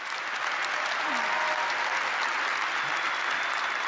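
Large auditorium audience applauding, the clapping swelling over the first second and then holding steady.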